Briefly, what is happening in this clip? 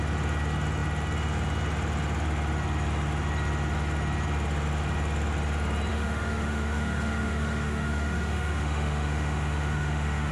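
Ursus tractor's diesel engine running steadily under load while cultivating a field, with a thin steady whine above the engine drone.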